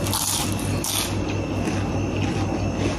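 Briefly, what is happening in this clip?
Close-up chewing of crispy fried food.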